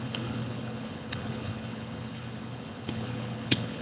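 A few light clicks of a metal loom hook against the plastic pegs of a Rainbow Loom as rubber bands are worked over them, two of them close together near the end, over a low steady hum.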